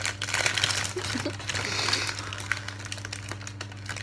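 Crinkling of the marshmallow packet's wrapper as a marshmallow is taken out, busiest in the first two seconds and then thinning out, over a faint steady low hum.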